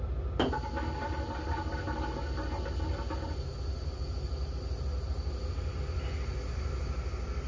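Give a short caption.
Long Island Rail Road M3 railcar running, a steady low rumble heard from inside its restroom.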